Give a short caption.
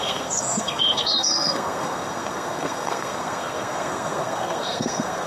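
Steady outdoor background noise.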